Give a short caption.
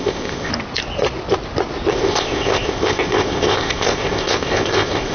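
Close-miked eating: a person chewing mouthfuls of rice with braised pork and tofu, with many irregular short wet mouth clicks.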